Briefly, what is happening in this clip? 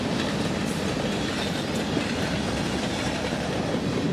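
Union Pacific freight train of autorack and tank cars rolling past at steady speed: a continuous rumble with the wheels clattering over the rails.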